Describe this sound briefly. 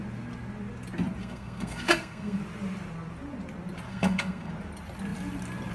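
Table-top semi-automatic tray sealer running a sealing cycle: a motor hum and a hiss run under a series of mechanical clicks and clunks as the lunch-box tray is drawn in, heat-sealed with film and pushed back out.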